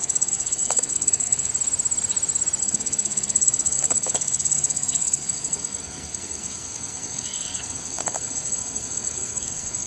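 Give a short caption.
Steady, shrill, high-pitched insect chorus, such as crickets or katydids, over a marsh.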